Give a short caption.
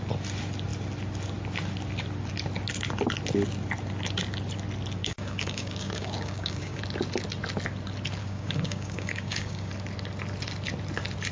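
A French bulldog chewing a dog dental chew, with irregular crunches and wet clicks of its jaws and teeth all through.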